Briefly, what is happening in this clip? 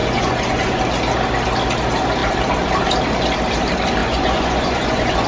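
Water trickling steadily in a fish aquarium, with a few light drips. A low steady hum runs underneath.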